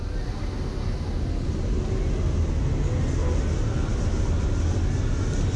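Narrow-gauge railway passenger coaches rolling along the track: a steady low rumble of wheels on rails, with a brief click right at the start.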